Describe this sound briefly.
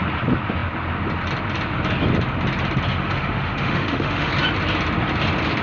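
Steady road and engine noise heard from inside a moving car.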